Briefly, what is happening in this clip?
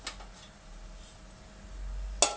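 Metal cookware clanking on a gas stove: a few light clinks.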